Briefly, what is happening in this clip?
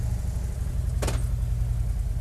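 Harley-Davidson touring motorcycle's V-twin engine idling just after being started, a steady, lumpy low rumble.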